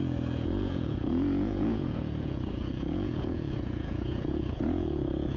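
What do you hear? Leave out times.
GasGas EC350F single-cylinder four-stroke enduro engine under way, its revs rising and falling again and again with the throttle through turns and short straights.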